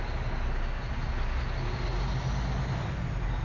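Semi-truck diesel engine heard from inside the cab as the truck pulls away from a stop. A steady low rumble grows heavier about one and a half seconds in as the engine takes up the load.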